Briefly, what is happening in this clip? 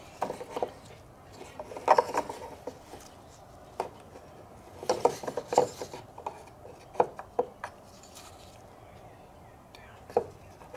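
Plastic clicks, taps and rubbing as a mass air flow sensor is fitted back into its port in a plastic air filter housing.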